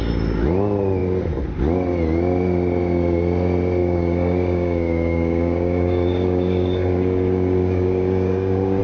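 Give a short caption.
Kawasaki Z900's inline-four engine under way.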